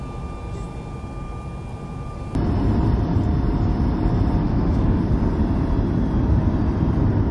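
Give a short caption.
Boeing 737 MAX jet engine (CFM LEAP-1B) heard from inside the cabin during takeoff: a steady engine noise with a thin high whine.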